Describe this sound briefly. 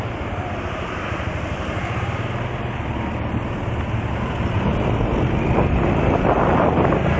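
Motorcycle engine running steadily while riding.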